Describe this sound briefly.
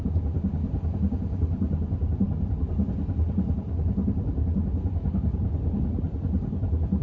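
Ship's diesel engine running steadily: a deep, unbroken drone with a fast, regular throb.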